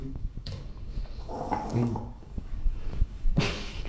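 A man laughing in short breathy huffs, with a brief voiced laugh in the middle and a loud burst of breath near the end.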